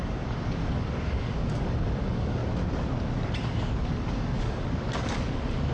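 Steady low rumble of wind and road noise from a moving bicycle, with a short sharp clatter about five seconds in.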